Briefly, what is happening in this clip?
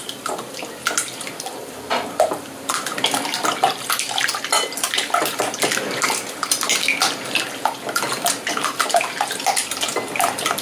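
A silicone-coated balloon whisk beating a runny egg mixture in a cut-glass bowl: rapid, irregular wet sloshing with light clicks of the whisk against the glass.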